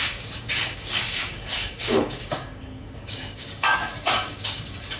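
Spoon-feeding sounds: a spoon scraping and clicking in a plastic cup and against a baby macaque's mouth as it eats coconut meat. The scrapes come about three a second at first, and two sharper clicks come near the end.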